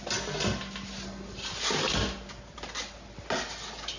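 Plastic wrap and a foam meat tray rustling and clicking as a package of ground beef is unwrapped by hand, with a louder dull knock a little over one and a half seconds in.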